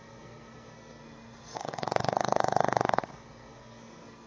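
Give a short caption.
A pug snoring in its sleep.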